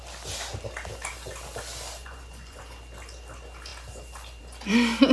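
French bulldogs eating apple pieces, with faint wet smacking, licking and small crunching clicks. About four and a half seconds in, a short voiced sound that holds a pitch and then bends upward.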